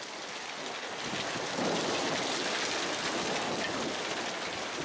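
Graupel (soft hail, snow pellets) falling steadily onto dry grass and ground, a dense hiss of countless tiny pellet ticks like rain on a surface. It gets louder about two seconds in.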